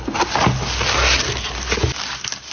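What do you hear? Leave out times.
Bubble-wrap packaging crinkling and crackling as it is handled, unwrapped and cut open.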